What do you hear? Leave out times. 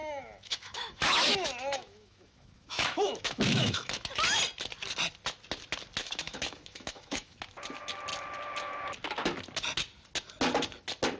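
A run of thuds and knocks with groaning, voice-like sounds between them.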